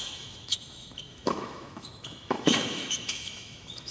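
Tennis rally on a hard court: three sharp racket-on-ball hits about a second and a half apart, with softer ball bounces between them and shoes squeaking on the court surface.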